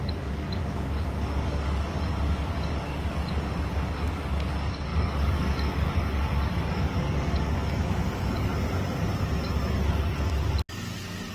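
Loud, steady, low rumble of air-moving machinery, as from walk-in freezer evaporator fans, with a faint high tick repeating about twice a second. The sound cuts off abruptly near the end.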